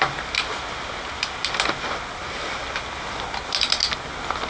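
Sharp metallic clicks from a socket and ratchet torque wrench on the vise screw: a few single clicks, then a quick run of about five clicks close together late on.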